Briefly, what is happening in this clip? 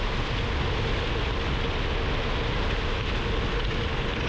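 Gravel bike rolling on a forest trail: steady noise of Panaracer GravelKing SS 38 mm tyres on gravel and wind on the microphone, with a steady hum under it.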